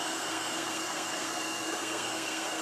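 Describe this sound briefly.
Electric stand mixer running steadily, beating eggs and sugar into a foam, with a constant motor whine at a reduced speed.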